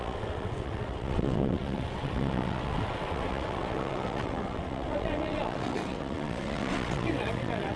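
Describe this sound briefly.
Steady roadside traffic noise with indistinct voices in the background.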